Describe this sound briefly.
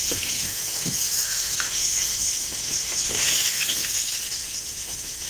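Whole tilapia sizzling in hot cooking oil in a wok, with light scrapes and taps of a wooden spatula as the fish are lifted and turned.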